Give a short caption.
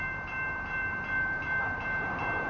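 Railroad grade-crossing warning bell ringing at an even, rapid beat, warning of an approaching train.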